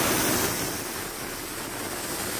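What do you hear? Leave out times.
Stovetop aluminium pressure cooker whistling.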